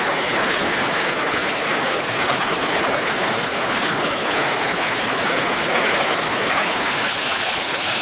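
Mountain stream in full snowmelt flow, its water rushing over rocky cascades in a steady, unbroken rush.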